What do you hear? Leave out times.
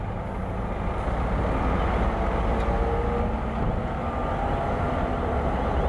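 Crawler bulldozer's diesel engine running steadily under load as it pushes dirt.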